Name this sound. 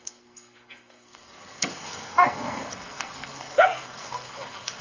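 puppies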